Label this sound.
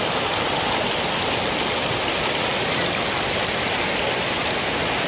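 river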